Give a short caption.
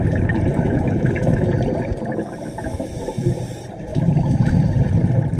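Scuba diver breathing through a regulator underwater: a short hiss on each inhale.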